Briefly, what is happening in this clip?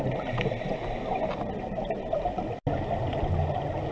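Underwater rushing and bubbling heard through a GoPro's waterproof housing.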